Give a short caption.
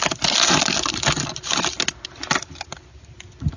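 Foil wrapper of a Topps Fire trading-card pack being torn open and crinkled by hand.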